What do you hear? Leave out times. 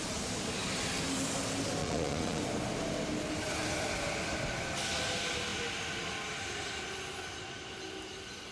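Sanyo Electric Railway electric trains.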